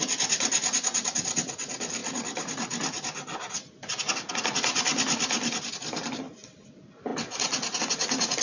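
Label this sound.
marker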